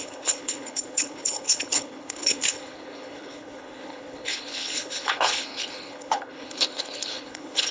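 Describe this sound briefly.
A handheld vegetable peeler scraping a carrot in short, irregular strokes, with sharp clicks among the scrapes, over a faint steady hum.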